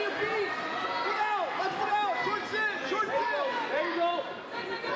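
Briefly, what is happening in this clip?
Many voices at once in a school gym: spectators and coaches calling out and talking over one another during a wrestling bout.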